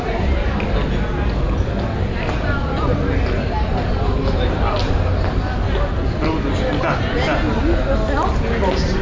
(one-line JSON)
{"title": "amsterdam, leidsekruisstraat, night scene", "date": "2010-07-07 09:52:00", "description": "on a saturday night in the dense crowded bar and restaurant area of the town\ninternational city scapes- social ambiences and topographic field recordings", "latitude": "52.36", "longitude": "4.88", "altitude": "-1", "timezone": "Europe/Amsterdam"}